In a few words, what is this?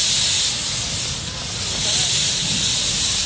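steam locomotive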